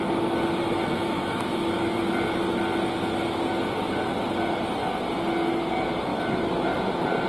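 Steady drone of an air-conditioned Sangi Railway railcar standing at a station: the cooling unit and the car's running equipment, with a steady hum tone that fades a little midway.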